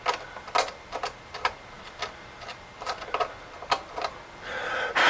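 A metal probe tip scraping and picking at charred, burnt material on a circuit board, making irregular small ticks and scratches. Near the end comes a longer, louder scrape.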